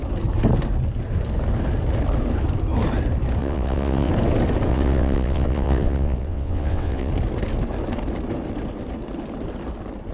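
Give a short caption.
Mountain bike riding down a trail: wind buffeting the microphone and tyres rolling over the trail surface, with scattered knocks and rattles from the bike over bumps.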